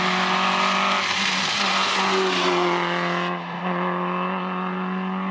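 Rally car engine running hard at high revs, with tyres hissing through standing water and spray on a wet stage. The hiss drops away a little under halfway through as the engine note carries on.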